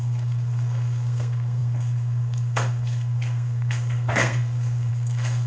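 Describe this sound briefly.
A steady low hum with a handful of light knocks and clicks of things being handled on a table.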